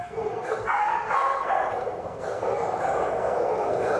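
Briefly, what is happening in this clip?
Several dogs barking and yipping in shelter kennels.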